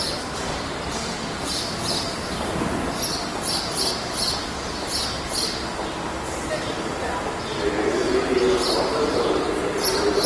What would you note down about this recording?
sparrows have their nests under the roof above the train platforms. recorded june 16, 2008. - project: "hasenbrot - a private sound diary"